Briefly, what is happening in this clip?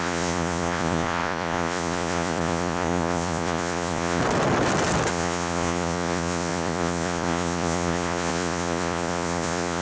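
Steady, loud wind noise on the microphone of a camera travelling along the road, with vehicle running noise mixed in.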